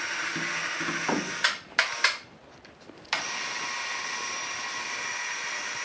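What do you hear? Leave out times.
Electric overhead hoist motor running steadily while it lowers a heavy wooden panel on its cable.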